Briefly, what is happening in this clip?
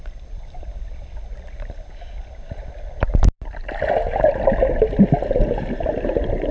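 Muffled water sound picked up by a submerged action camera in shallow sea: gurgling and sloshing.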